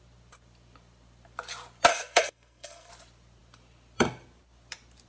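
A metal spoon clinking against dishes while scooping sticky whipped marshmallow mixture from a stainless steel bowl into a container: two sharp clinks about two seconds in and another just after four seconds, with lighter scrapes around them.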